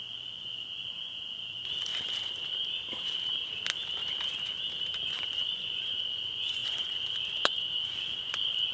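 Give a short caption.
A steady, high-pitched night chorus of calling frogs.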